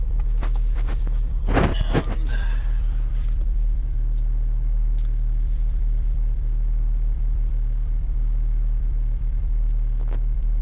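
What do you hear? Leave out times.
BMW X5 35d's diesel engine idling, heard inside the cabin as a steady low hum.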